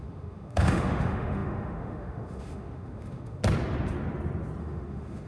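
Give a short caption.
Honour guard's boots striking the stone floor together in a slow ceremonial march.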